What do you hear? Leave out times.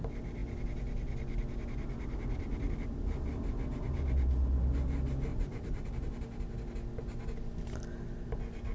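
Colored pencil scratching across paper in repeated, uneven strokes as blue is layered over a dark blue area.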